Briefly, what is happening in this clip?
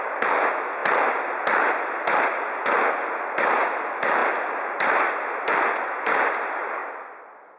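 Manual-action shotgun fired in a rapid string.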